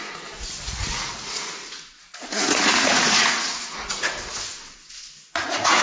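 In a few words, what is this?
skimming blade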